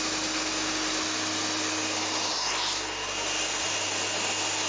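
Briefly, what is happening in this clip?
Handheld hair dryer blowing steadily on hair, with a steady motor hum under the rush of air.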